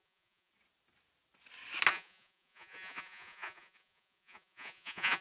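Paper rustling and scraping as a hand-drawn paper model bus is handled and moved about, in several short bursts after a quiet start, the loudest about two seconds in.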